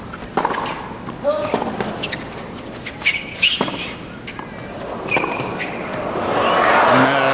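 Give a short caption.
Tennis rally on a hard court.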